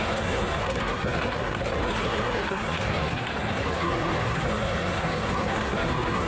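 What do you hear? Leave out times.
GIPO R131C tracked mobile crusher running under load.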